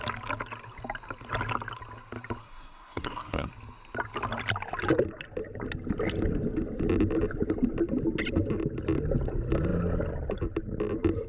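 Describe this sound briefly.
River water gurgling and splashing, with many scattered knocks and clicks.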